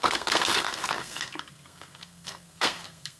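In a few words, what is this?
plastic bag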